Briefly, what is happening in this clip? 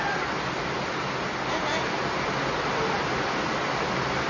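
Young blue-fronted amazon parrot chattering softly.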